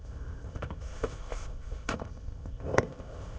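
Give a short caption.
Scattered small clicks and scrapes of a screwdriver probing inside the plastic back of a steering wheel, pressing the wire spring clip that holds the driver's airbag.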